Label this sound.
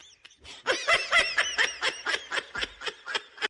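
laughter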